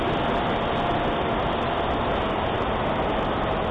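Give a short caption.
Reptile S800 flying wing's electric pusher motor and propeller whining steadily in flight, heard from the onboard camera.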